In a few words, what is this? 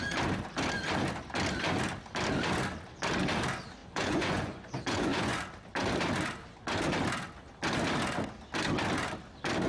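car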